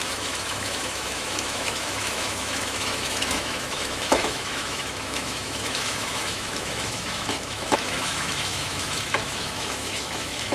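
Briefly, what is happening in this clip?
Spaghetti being stirred with a spatula into a creamy sauce simmering in a pan: a steady crackling sizzle with a few sharp taps of the spatula against the pan.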